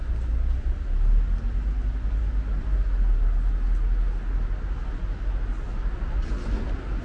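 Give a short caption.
City street traffic noise: passing cars and other vehicles making a steady rumble that is heavy in the low end.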